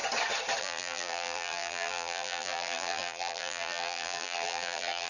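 Wire whisk beating back and forth in a stainless steel mixing bowl: a steady, rapid run of metallic clicks and scrapes. The whisk is mixing the vinegar, mustard and mayonnaise base of a vinaigrette before the oil goes in.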